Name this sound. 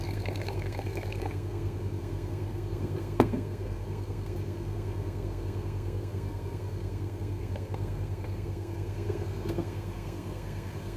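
liquid pouring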